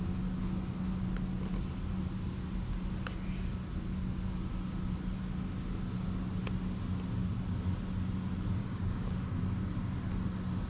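Steady low mechanical hum with a constant droning tone, a few faint ticks over it; the sound cuts out for a moment near the end.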